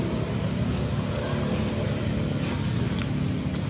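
Steady low background rumble with no clear pitch, with a few faint clicks in the second half.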